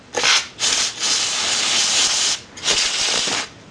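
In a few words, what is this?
compressed air can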